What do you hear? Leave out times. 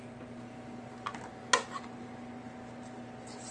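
Steady low electrical hum.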